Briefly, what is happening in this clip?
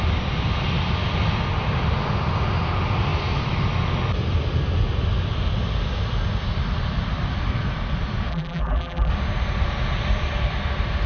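Boeing 757 freighter's twin jet engines running at taxi power.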